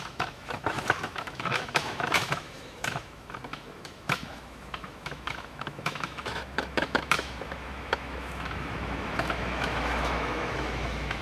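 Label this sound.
clicks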